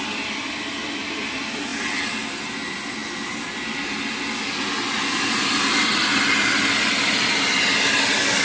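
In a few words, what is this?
refrigerator fan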